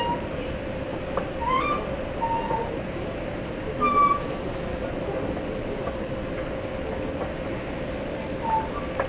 Hugo-Eckener-Ring, Frankfurt am Main, Deutschland - Escelator noises Corona Anouncements
The airport is rather busy, especially the passage between train station and airport. An escelator could need some oil, but then the beautiful noises will vanish. There are a lot of anouncements asking the passengers to stick to the Covid-19-regulations.
Hessen, Deutschland